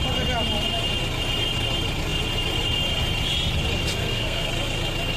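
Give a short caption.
An SUV's engine and road noise heard from inside the moving cabin. After a brief cut, a jeep-type SUV drives off outside.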